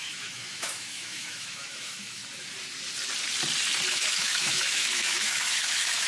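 Breaded chicken pieces frying in shallow hot oil in a pan, a steady sizzle that grows louder about halfway through. A single sharp click about half a second in.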